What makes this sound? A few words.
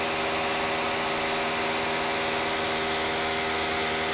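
rotary hammer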